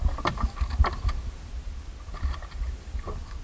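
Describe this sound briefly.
Scattered knocks and clatter in the wooden hull of a small outrigger fishing boat as squid and a gaff hook are handled, over a steady low rumble of wind and water.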